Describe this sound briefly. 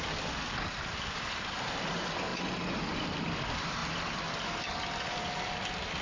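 Steady rushing wind and tyre noise from a road bicycle riding along pavement, with a few faint clicks.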